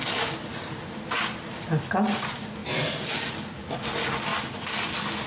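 Soft stuffed batbout flatbreads being handled and pulled apart by hand: faint rustling and soft tearing of the bread.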